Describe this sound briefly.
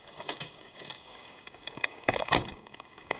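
Scattered clinks, scrapes and rustles of someone climbing in through an old wooden window frame.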